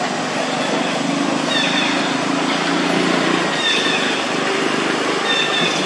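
Macaque giving three short high-pitched calls, each falling in pitch, about two seconds apart, over a low background hum.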